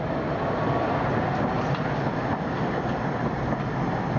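Two-car Tatra T3 tram set passing close on street track, with a steady rolling noise of steel wheels on the rails.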